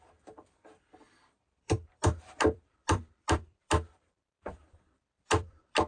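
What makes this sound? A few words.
hammer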